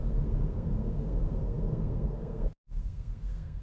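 Steady road and tyre rumble heard inside the cabin of a Kia e-Niro electric car driving along a village road, with no engine note. The sound cuts out completely for a split second about three-quarters of the way through, then resumes.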